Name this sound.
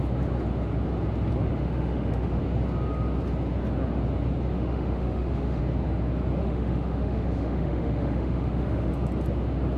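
traffic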